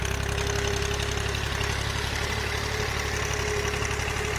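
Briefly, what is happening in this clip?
Old tractor's diesel engine running as it pulls a cultivator through flooded mud, a steady low rumble with a whine over it, fading as the tractor moves away.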